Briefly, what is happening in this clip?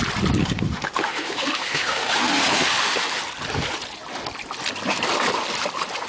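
White tiger splashing and sloshing water in a tub as it paws at a ball, in repeated irregular bursts of splashing.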